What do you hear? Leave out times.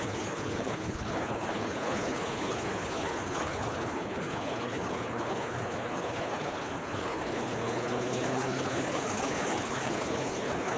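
Motorcycle riding along, with heavy wind rush over the microphone and the engine note rising repeatedly and dropping back at each gear change.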